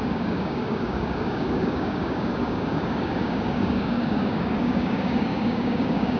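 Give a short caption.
Korail Class 311000 electric multiple unit pulling into the terminus platform and rolling past, a steady rumble of wheels and motors that grows louder as the cars draw alongside.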